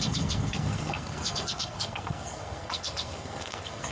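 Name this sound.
bird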